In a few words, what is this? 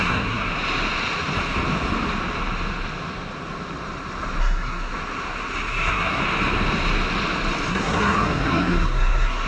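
ocean waves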